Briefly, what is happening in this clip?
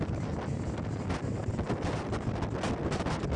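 Wind buffeting a phone microphone on an open ferry deck, over the steady low hum of the ferry's engines.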